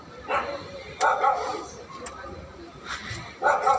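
A dog barking a few times in short bursts over faint background noise.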